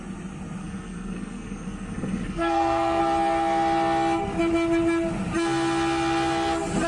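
EMD diesel locomotive approaching with its engine rumbling, then sounding its horn a little under two and a half seconds in: a long blast, a short one, and a third long blast still sounding at the end.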